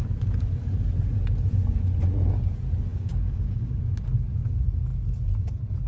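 Road noise of a moving car heard from inside the cabin on a wet road: a steady low rumble, with a few faint scattered ticks.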